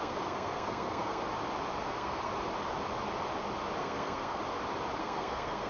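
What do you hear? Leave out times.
Steady, even hiss of room noise in a large sports hall, with no voices or distinct events.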